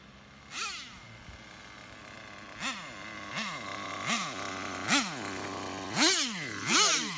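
Traxxas Jato 3.3's two-stroke nitro engine blipped in short revs, each a quick rise and fall in pitch, about seven in all. The revs come more often and get louder toward the end as the car closes in.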